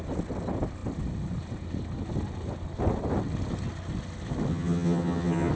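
Piper PA-28 light aircraft's piston engine and propeller running at low taxiing power, a steady low drone.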